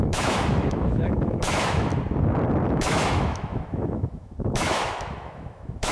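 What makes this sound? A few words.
pistol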